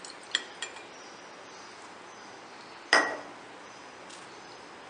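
Laboratory glassware clinking: two light clicks, then about three seconds in a louder single clink with a short ring, as a glass graduated cylinder is set down on the bench.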